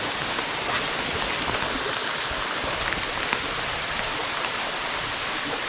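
Steady, even rush of a flowing creek, with a couple of faint ticks.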